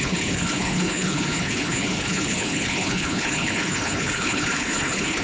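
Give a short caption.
Steady machinery noise of a running large-diameter HDPE pipe extrusion line: a continuous hiss and hum with a few faint steady tones and no distinct events.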